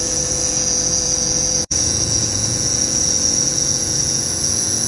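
Compressor nebuliser running steadily, a constant high hiss over a low hum, as it pushes medicated mist through tubing into a nebuliser cup held at a cat's face. The sound drops out for an instant about two seconds in.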